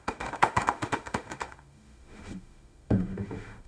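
Rapid tapping and clicking of fingers on a set of lip gloss tubes and their packaging, as ASMR trigger sounds. A quieter pause follows, then one heavier knock about three seconds in.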